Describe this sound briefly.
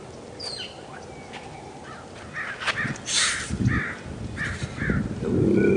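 A man grunting and breathing forcefully as he strains through a weightlifting set.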